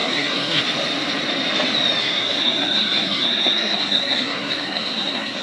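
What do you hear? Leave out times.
High-pitched whine of small electric motors running steadily over a rushing hiss.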